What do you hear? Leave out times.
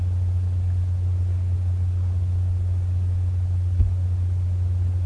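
Steady low hum with a faint hiss behind it, the recording's background noise.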